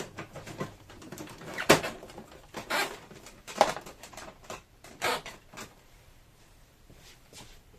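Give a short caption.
Plastic housing of a Canon PIXMA MP-series inkjet printer being handled and taken apart: irregular clicks, knocks and scraping of plastic parts.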